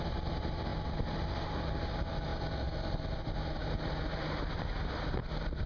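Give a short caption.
Suzuki V-Strom 650's V-twin engine running at cruising speed on the open road, mixed with steady wind and road noise. Its note drifts gently up and down with speed.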